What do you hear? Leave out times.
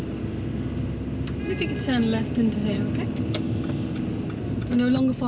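Inside a moving car: steady engine and road noise.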